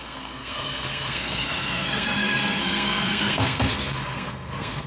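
Cordless drill driving a wood screw into a pre-drilled pine board: the motor whines for about five seconds, its pitch sagging a little as the screw bites, with a couple of sharp clicks about three and a half seconds in before it stops.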